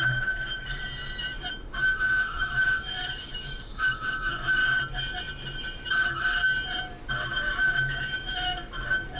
quarry, Marušići, Croatia - void voices - stony chambers of exploitation - iron, iron
9 July 2014